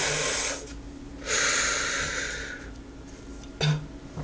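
A man breathing heavily as he drinks from a bottle: two long, breathy breaths, the second about one and a half seconds in. A single sharp knock follows about three and a half seconds in.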